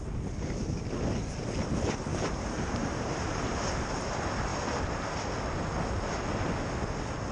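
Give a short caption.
Wind rushing over the microphone of a skier's action camera while skiing fast down soft, tracked powder, with the skis hissing through the snow.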